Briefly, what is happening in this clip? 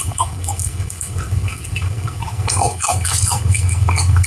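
A raccoon eating: faint, irregular crunching and chewing clicks over a low steady hum.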